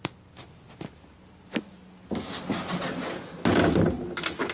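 Wooden sliding bathroom door slid along its track and shut with one solid thunk about three-quarters of the way through, followed by a few quick metallic clicks of its chrome latch being worked. A few light clicks and handling sounds come before it.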